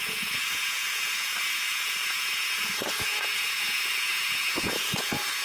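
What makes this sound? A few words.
hiss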